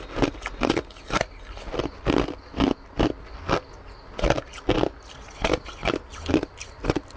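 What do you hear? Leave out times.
Hard ice being bitten and chewed close to a clip-on microphone.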